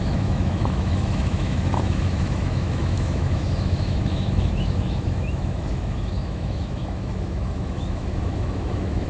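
Diesel-electric locomotive engine working under throttle as the train pulls away, a steady low rumble.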